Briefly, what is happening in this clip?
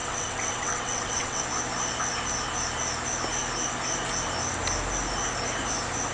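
Insect chirping.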